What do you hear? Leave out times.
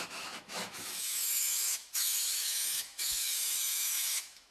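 Hands rubbing and pressing a sheet of Rexine leathercloth onto a glued wall panel, with irregular rustling and scraping strokes as the sheet is smoothed down and lifted at the edge.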